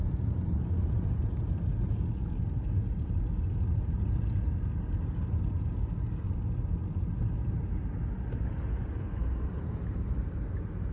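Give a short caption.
Car driving at speed, heard from inside the cabin.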